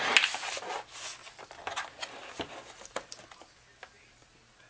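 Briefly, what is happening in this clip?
Cardboard box being handled and opened: intermittent scraping and rustling of cardboard.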